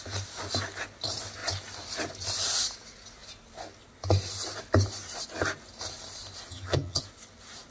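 Hand squeezing and kneading sticky flour-tortilla dough in a stainless steel mixing bowl: irregular soft squishing and rubbing, with dull thumps as the dough is pressed against the bowl, the strongest a little under four and about four and a half seconds in.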